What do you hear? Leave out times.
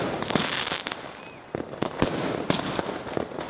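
A Dr. Pyro 16-shot consumer firework battery firing its shots one after another.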